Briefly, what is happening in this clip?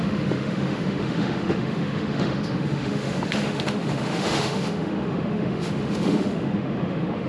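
Street ambience: a steady low rumble of passing vehicles.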